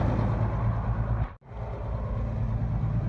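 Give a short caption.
Case IH 7230 and International 1466 farm tractors' diesel engines running steadily, heard in several clips that break off abruptly at hard cuts.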